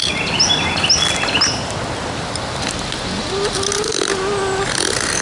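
Birds chirping with short high notes, then one lower drawn-out call about four seconds in. Faint scraping of a fillet knife on the gar's skin underneath.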